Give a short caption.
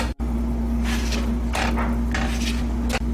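A spatula knocking and scraping against a nonstick frying pan while pancakes are lifted and turned: about nine short, separate clacks. A steady low hum runs underneath.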